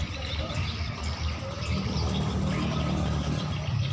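Water sloshing and splashing as a small wooden boat is pushed out through floating water hyacinth with a long wooden pole, with light bird chirps. A low hum comes in about halfway through.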